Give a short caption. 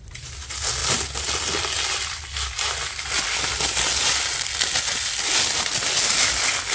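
Clear plastic wrap crinkling and tearing as it is pulled off pillar candles, in long noisy stretches with short breaks.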